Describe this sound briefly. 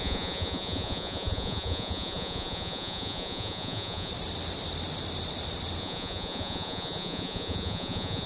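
Crickets and other insects singing in a steady, unbroken chorus: several constant high tones layered together.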